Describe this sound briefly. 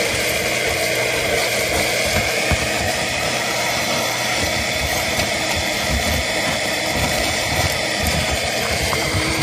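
Ridgid wet/dry shop vacuum running steadily as its hose sucks debris off the tops of concrete blocks.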